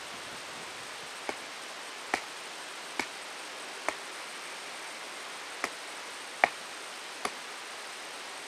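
A wooden stake struck on its top by hand to drive it into the ground: seven sharp taps, four in a row under a second apart, a pause, then three more.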